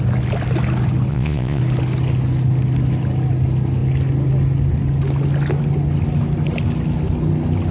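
An engine running steadily at an even low pitch, a constant drone with no revving. Its pitch steps up slightly near the end.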